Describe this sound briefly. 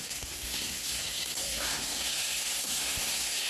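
Okra and sliced onions frying in oil in a metal kadhai, sizzling, while a perforated metal spoon stirs them with scattered scrapes and knocks against the pan.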